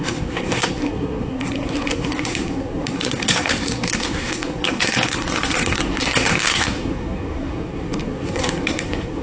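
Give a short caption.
Hands handling a cardboard snack box and a foil-wrapped cookie packet: scattered clicks and taps of the cardboard.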